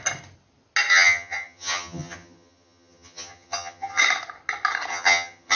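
Metal twist-off lids being screwed onto glass jars of hot jam: a run of short clicks and scrapes of metal on glass threads, in clusters with short pauses between, the busiest near the end.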